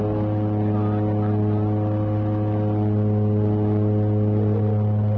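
Small propeller plane's engine and propeller droning steadily at climb power just after takeoff, heard from inside the cabin: one low, unchanging hum with overtones.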